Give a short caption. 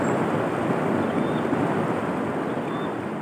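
Rushing water of a shallow river running fast over stones, a steady dense wash.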